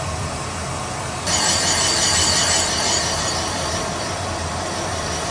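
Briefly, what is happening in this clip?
Valve seat cutting machine with its spindle at about 180 RPM, the cutter scraping an exhaust valve seat in a Subaru cylinder head.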